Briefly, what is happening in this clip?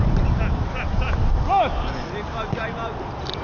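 Footballers' short shouts and calls during a training drill.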